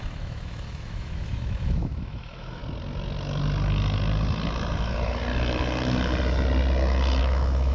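A light propeller aircraft's engine running close by, getting louder from about three seconds in and then holding a steady low note.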